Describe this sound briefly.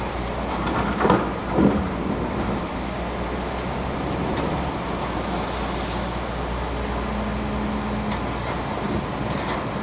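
Tracked hydraulic excavator's diesel engine running steadily over the rush of river water, with a low hum that comes and goes as the machine works.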